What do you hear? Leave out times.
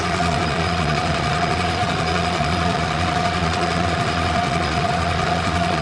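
Metal lathe running with a steady, unchanging whine while a carbide-insert tool turns a taper on a brass bar.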